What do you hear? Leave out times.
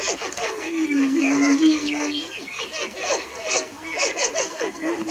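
Display chorus of male prairie chickens: many quick rising-and-falling whooping and cackling calls.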